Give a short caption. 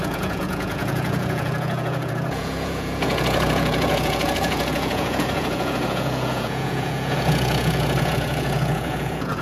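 Small petrol-engine wood chipper running under load, chipping green leafy branches as they are fed in. The engine note stays steady and shifts abruptly several times as the footage cuts between shots.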